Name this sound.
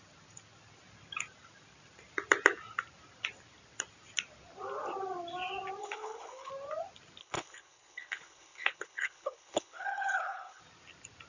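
monkey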